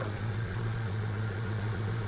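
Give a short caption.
Bugatti Veyron's quad-turbo W16 engine idling steadily.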